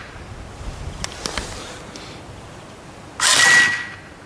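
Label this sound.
air rifle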